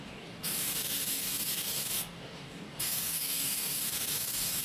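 Aerosol can of clear lacquer spraying in two bursts of about a second and a half each, a hiss that starts and stops sharply.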